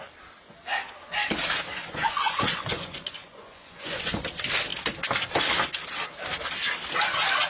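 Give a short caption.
Cats fighting in the March mating season: a run of sudden hissing, spitting and scuffling bursts.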